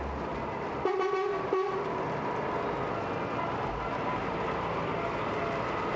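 Articulated lorry driving past with its diesel engine running, sounding its horn once: a short blast lasting under a second, about a second in.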